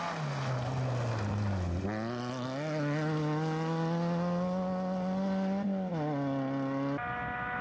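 Suzuki Swift rally car's engine, revs falling as it slows into a corner, then climbing sharply as it accelerates out and holding high, with a quick drop in revs about six seconds in. Near the end it switches abruptly to another rally car's engine, a Ford Fiesta, running at steady revs as it approaches.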